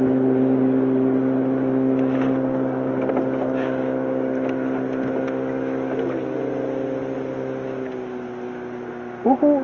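A motorboat engine runs steadily at a distance and slowly fades away, its pitch dipping about two thirds of the way through. Near the end, two short, loud calls rise in pitch.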